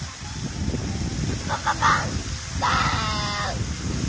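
Water jets of an illuminated fountain show rushing and splashing with a low rumble. A high-pitched voice calls out for about a second near the three-second mark.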